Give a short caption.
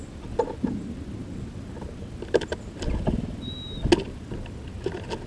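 Irregular clicks and knocks of small birds' feet and bills on a seed-filled wooden feeder.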